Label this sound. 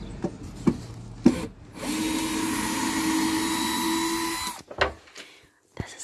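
screwdriver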